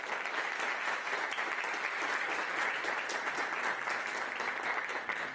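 Audience applauding steadily, dying away just before the end.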